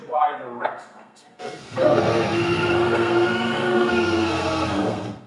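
A loud, sustained cry of about four seconds, starting about one and a half seconds in and cutting off suddenly, holding a nearly steady pitch over a harsh, noisy rasp. Brief voices come just before it.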